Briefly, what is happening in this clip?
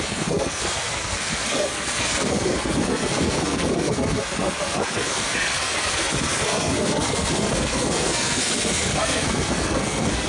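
Surf breaking and washing over the jetty's granite boulders, with wind buffeting the phone's microphone.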